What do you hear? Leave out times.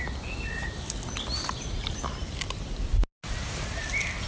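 Garden birds chirping in short scattered calls over a steady outdoor background, with a few sharp clicks and cracks from a dog gnawing a stick.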